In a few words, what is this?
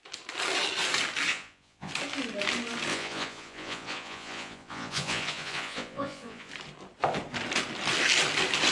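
wrapping paper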